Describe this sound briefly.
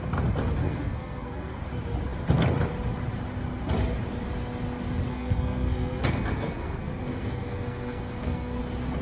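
Mack LR side-loader garbage truck's diesel engine running as the truck creeps along and stops, with short air-brake hisses and clunks.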